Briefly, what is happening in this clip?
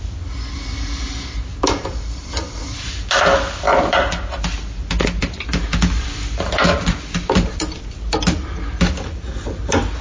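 Irregular sharp metallic clicks and taps of an 8 mm wrench working the tip-nose set screw on a VW Beetle's shift coupler.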